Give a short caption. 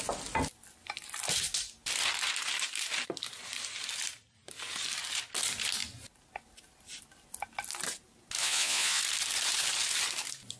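A silicone spatula stirring and scraping a thick fruit puree in a nonstick pan as it cooks down, with soft bubbling and small clicks against the pan. The sound changes abruptly a few times.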